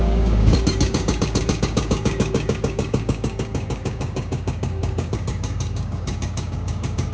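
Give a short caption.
Bobcat skid-steer loader's diesel engine running as the machine drives over loose dirt.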